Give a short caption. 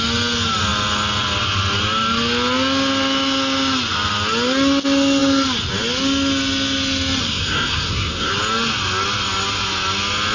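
Snowmobile engine revving up and down over and over as the rider works the throttle through turns in deep powder snow.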